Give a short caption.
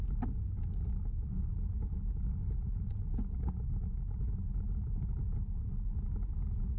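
Wind buffeting the microphone of a camera on a moving bicycle: a loud, steady low rumble mixed with tyre noise on the trail surface. Scattered sharp clicks and rattles from the bike and mount over bumps.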